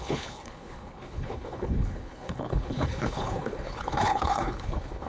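Lake water lapping and slapping against a bass boat's hull, with scattered knocks and clatter on the deck and a brief louder rasp just past four seconds.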